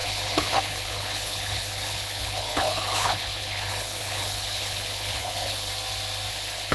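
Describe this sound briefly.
Mushrooms sizzling in a curry base in a nonstick frying pan while a spatula stirs them, with scattered scrapes and light knocks against the pan.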